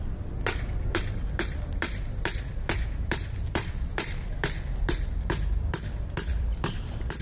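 Kindling sticks being chopped with a blade: a steady run of sharp, evenly spaced strikes, a little over two a second, starting about half a second in.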